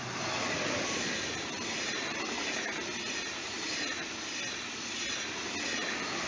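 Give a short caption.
A Ouigo TGV Duplex double-deck high-speed train passing close by on the rails.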